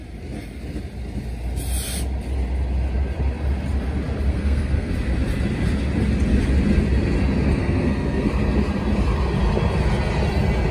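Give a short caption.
Canadian Pacific freight train's cars rolling past at close range.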